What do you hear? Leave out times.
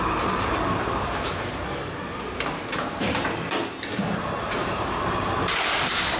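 Schindler EuroLift elevator's automatic sliding car doors working after the car stops at a floor.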